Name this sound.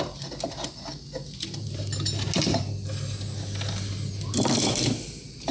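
soldering tools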